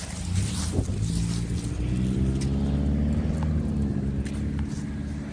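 A car driving past, loudest about midway through, its engine note falling in pitch as it goes by.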